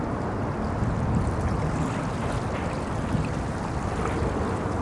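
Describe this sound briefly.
River water moving along the shore, with the steady low rumble of road traffic crossing a bridge.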